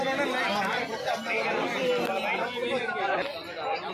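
Several men talking over one another: continuous chatter of voices.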